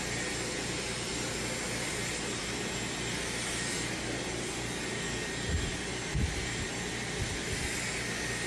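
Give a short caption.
Dyson hair dryer with a flat concentrator nozzle blowing steadily: a rush of air with a faint high whine. A few dull low thumps cut through it.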